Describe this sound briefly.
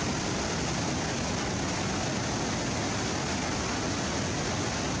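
The Rhine Falls, a large waterfall, with a big volume of white water pouring over rocks: a loud, steady rush of falling water that never lets up.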